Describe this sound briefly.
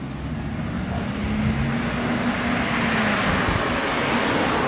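Road traffic.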